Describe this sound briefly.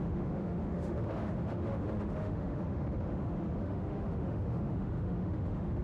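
A vehicle driving at speed: steady engine and road rumble with wind buffeting the microphone, loud and unbroken.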